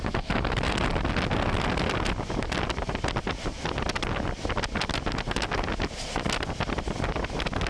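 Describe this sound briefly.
Loud, gusty wind buffeting the microphone, with constant irregular thumps and crackle over a heavy low rumble.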